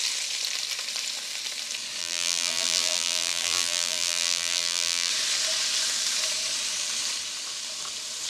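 Sliced onions, bell peppers and thyme sizzling as they hit hot vegetable oil in an aluminium pot over medium-high heat, then stirred with a spatula. The sizzle is a steady hiss that grows louder about two seconds in.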